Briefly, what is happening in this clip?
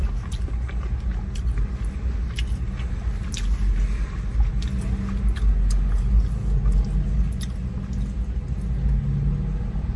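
Close-up chewing and biting of a burrito.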